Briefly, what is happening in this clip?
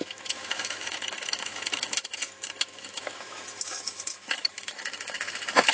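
Screwdriver work on a metal avionics case: scattered clicks, taps and small metal rattles as the tiny slotted screws are undone and the back cover is taken off.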